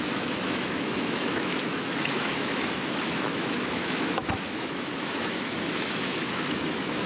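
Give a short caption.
Seawater sloshing and washing around barnacle-covered pier pilings, a steady rushing wash of small waves.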